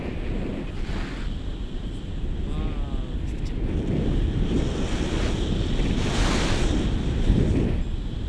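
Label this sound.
wind noise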